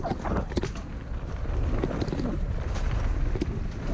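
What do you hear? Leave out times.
Heavy wind rumble on the microphone of a camera moving fast along a dirt singletrack, with scattered clicks and rattles on top.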